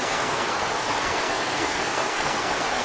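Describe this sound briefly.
Running water of a stream rushing over rocks: a steady, even hiss with little low rumble.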